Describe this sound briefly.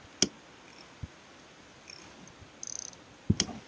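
A few faint handling sounds from a fishing rod and spinning reel in a plastic kayak's rod holder.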